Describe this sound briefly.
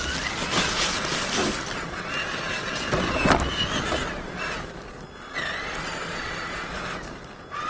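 Traxxas Summit RC truck driving over creek-bed gravel and rocks: its electric motor and gearbox whine, rising and falling in pitch with the throttle, over a steady crunching of tyres on stones.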